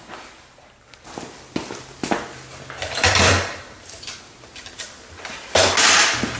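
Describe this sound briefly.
Knocks and clatters of drawers and cupboard doors opened and shut in a hurried search.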